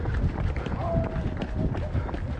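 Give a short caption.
Footfalls of a group of runners on a tarmac path, a steady rhythm of steps throughout, with indistinct voices mixed in.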